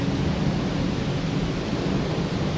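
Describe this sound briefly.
Steady outdoor background noise: an even hiss with no distinct event.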